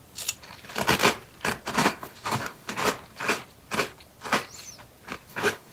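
A person chewing a mouthful of butter-fried honey nut toasted oat cereal: steady crunching, about two crunches a second.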